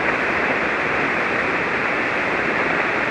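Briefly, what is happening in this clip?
Steady static hiss from a ham radio receiver on 40-metre single sideband, heard between transmissions while no station is talking.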